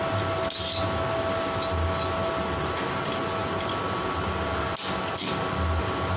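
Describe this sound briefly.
Stick (arc) welding on thin sheet steel: many brief sputtering crackles from arc strikes and short tack welds.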